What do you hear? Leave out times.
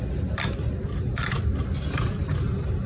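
Lego train running on plastic Lego track.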